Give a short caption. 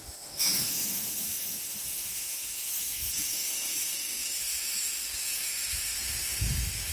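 Steam locomotive letting off steam.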